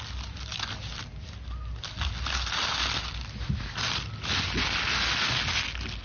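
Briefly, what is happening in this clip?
Plastic packaging crinkling and tearing in irregular bursts as a plastic mailer and clear plastic bags are opened and handled by hand.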